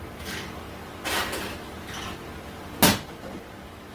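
Ice being scooped and dropped into a cup in a few short rattles, then a single sharp knock about three seconds in.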